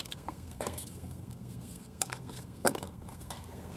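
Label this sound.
packaging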